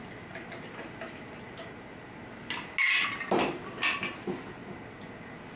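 A shaken cocktail being strained from a metal cocktail shaker into a stemmed glass, a faint trickle of liquid. About two and a half seconds in come a few sharp clinks and knocks of glassware and metal as the shaker is set down on the table and the glasses are moved, the loudest two in quick succession.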